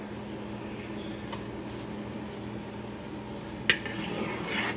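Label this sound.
pot stirring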